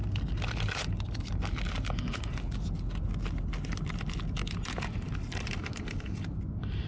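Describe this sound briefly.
Thin translucent plastic bait-bag sheet and its packet crinkling and tearing as they are pulled apart by hand.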